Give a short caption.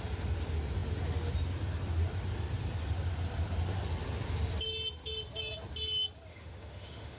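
Road traffic with vehicles honking over a steady low rumble.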